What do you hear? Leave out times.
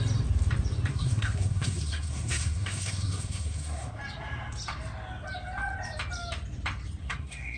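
Chickens clucking.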